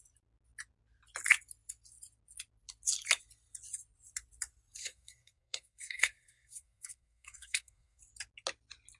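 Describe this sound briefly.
Glossy slime being pushed out of a clear plastic cube tray, giving scattered soft clicks and sticky pops.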